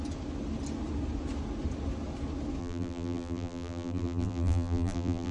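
Steady low rumble of engine and road noise inside the cabin of a cargo van driving along a road.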